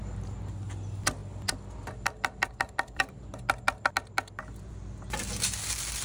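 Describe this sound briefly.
Close-up cooking sounds: a rapid run of sharp taps early on the way through, food sizzling on a grill grate over live coals, and a wooden spoon scraping and stirring thick cheese sauce in a cast-iron skillet.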